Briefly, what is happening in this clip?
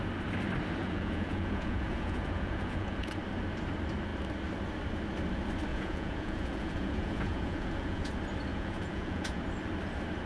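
Coach bus engine and road noise heard from inside the driver's cab.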